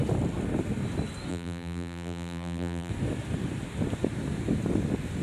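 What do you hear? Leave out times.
Low, uneven outdoor rumble with irregular surges and no clear tone.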